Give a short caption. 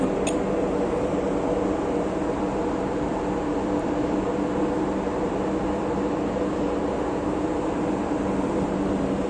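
Steady machinery hum aboard a cargo ship: a low steady tone with several higher tones over an even rush.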